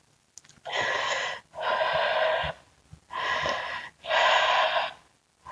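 A woman under hypnosis breathing deeply: four audible breaths of about a second each, coming in two in-and-out pairs.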